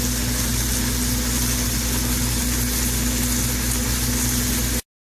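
Chicken meatballs sizzling in hot oil in a cast-iron skillet, a steady frying hiss over a low, steady hum. The sound cuts off suddenly shortly before the end.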